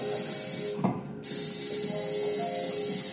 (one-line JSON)
{"title": "Tatu studio, Cara Urosha, Belgrade", "date": "2011-06-15 17:12:00", "latitude": "44.82", "longitude": "20.46", "altitude": "92", "timezone": "Europe/Belgrade"}